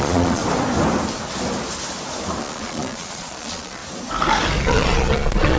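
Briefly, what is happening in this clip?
Thunderstorm.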